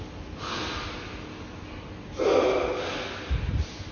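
Flat pedicure blade scraping hardened callus off a heel, two rasping strokes, the second louder, then a few low bumps near the end.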